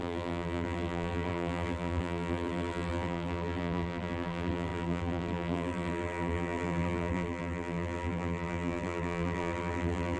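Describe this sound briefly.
Motorboat engine running steadily with the boat under way at speed, mixed with the rush of water and wind. A steady high-pitched whine runs through it.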